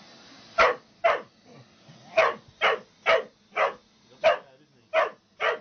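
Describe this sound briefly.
Spaniel barking over and over at a robotic vacuum cleaner.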